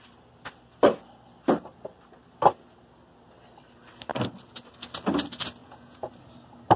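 Scattered short knocks, taps and rustles from someone handling things and moving about a car body, about eight separate sounds with quiet gaps between them.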